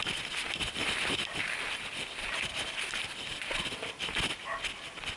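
A runner's footsteps striking a path: repeated short thuds, heard against steady outdoor background noise.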